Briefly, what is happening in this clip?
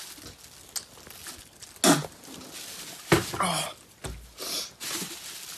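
A man gagging and groaning as he is close to vomiting.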